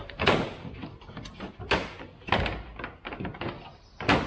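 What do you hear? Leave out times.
Hands refitting a part by hand: a run of irregular sharp clicks and knocks.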